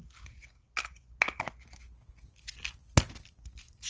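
White plastic coin-tube caps being handled: a series of sharp plastic clicks and knocks with scraping and rustling between them.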